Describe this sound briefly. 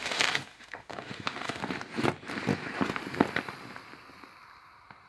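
Vinyl inflatable air mattress crinkling and crackling as a hand squeezes and folds it to press the air out while it deflates.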